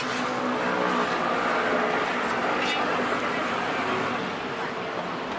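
A motor vehicle passing by on the street, its engine noise swelling and then easing off. There are a couple of short metal clinks from a spatula and ladle on the pancake griddle.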